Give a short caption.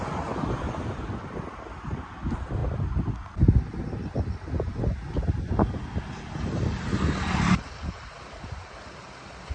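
Outdoor ambience from several short phone-recorded clips, mostly wind buffeting the microphone in uneven gusts.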